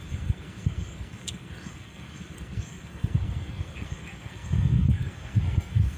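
Wind rumbling on the microphone in uneven gusts, loudest about four and a half to five and a half seconds in, over birds chirping in short repeated calls. A single sharp click comes about one and a half seconds in.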